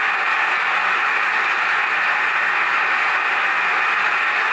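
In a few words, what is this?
applause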